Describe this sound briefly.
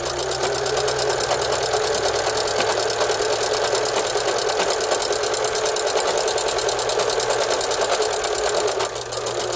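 Necchi electric sewing machine, fitted with a walking foot, stitching a hem through heavy woven fabric at a steady speed with a fast, even stitch rhythm.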